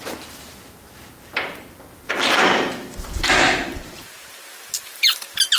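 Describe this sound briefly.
Metal front suspension parts being handled and fitted by hand: an adjustable upper control arm, bolts and a coilover clink, knock and scrape in irregular short bursts.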